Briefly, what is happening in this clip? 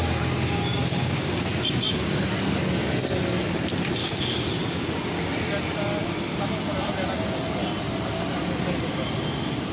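Roadside traffic ambience: a steady rumble of passing vehicles.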